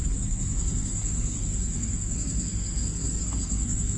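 Crickets trilling steadily in a fast high pulsing chirp, with a second, lower run of chirps about two and a half seconds in, over a continuous low rumble.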